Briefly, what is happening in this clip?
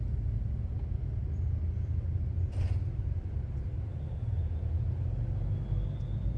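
Tennis balls struck with rackets.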